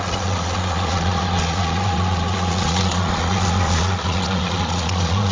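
Kubota DC70 combine harvester running steadily as it drives through and cuts rice, an even engine hum with scattered clicks and rattles.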